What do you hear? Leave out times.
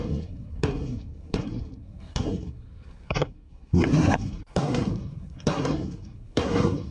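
Sheet-metal checker plate being bashed and wrenched off a truck's roof frame: a string of sharp, irregular metal bangs and clatters, some coming in quick pairs.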